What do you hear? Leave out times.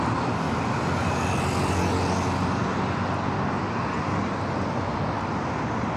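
Steady road traffic: cars and heavier vehicles passing continuously, with engine hum swelling now and then as individual vehicles go by.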